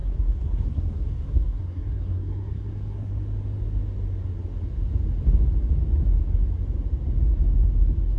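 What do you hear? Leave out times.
Low road and engine rumble heard inside a car's cabin while driving.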